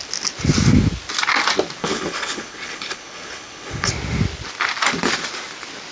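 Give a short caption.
Pages of a spiral-bound scrapbook of pasted magazine clippings being turned by hand.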